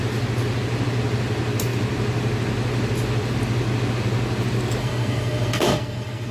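Steady low hum of a room appliance or fan, with a single sharp click about five seconds in as a knife pries at the seam of an aluminium soft-plastic bait mold.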